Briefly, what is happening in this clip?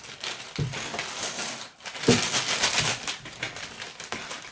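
Paper rustling and crackling as a large folded instruction sheet is opened out, in irregular bursts, mixed with the crinkle of a plastic parts bag being handled.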